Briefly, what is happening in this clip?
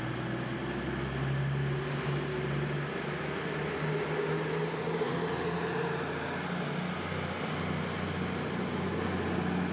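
EMR Intercity diesel multiple unit moving along the platform, its underfloor diesel engines running steadily.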